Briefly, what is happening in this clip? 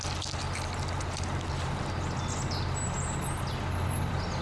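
Small electric motor of a miniature toy concrete mixer truck running steadily, turning the drum as it discharges wet concrete down its chute. A few sharp clicks and short high chirps sound over the hum.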